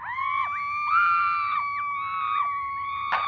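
Screaming heard through a telephone earpiece, thin and tinny: one held, steady scream with several shorter wailing cries rising and falling over it. A sharp crackle comes near the end.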